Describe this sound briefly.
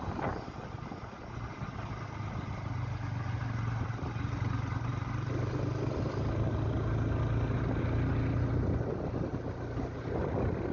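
A vehicle engine running steadily while under way uphill.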